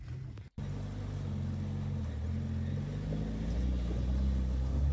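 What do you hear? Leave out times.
Off-road 4x4 jeep's engine pulling through a shallow river crossing, its pitch rising for a while, with water splashing around the wheels.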